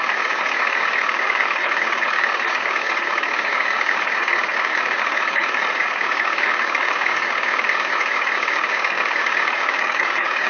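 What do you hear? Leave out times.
Ford 7.3-litre IDI V8 diesel in a 1993 F-350 idling steadily.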